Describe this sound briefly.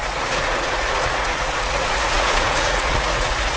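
Strong thunderstorm wind blowing in a steady rushing noise near a tornado.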